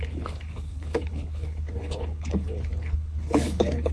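A steady low hum with a few faint, muffled snatches of voice over it.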